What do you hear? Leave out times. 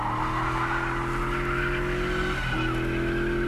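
Chevy Silverado's 5.3-litre LM7 V8 held at high revs during burnouts and donuts, with the rear tyres squealing continuously.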